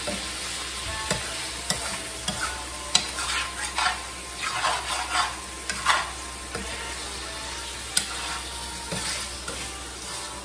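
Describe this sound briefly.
Beef chunks frying in a skillet over a gas flame with a steady sizzle, stirred with a metal spoon.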